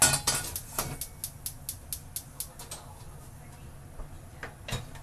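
Black iron wok set down on a gas stove's cast grate with a knock, followed by a quick run of light clicks, about four or five a second, that die away after a couple of seconds, and another single knock near the end.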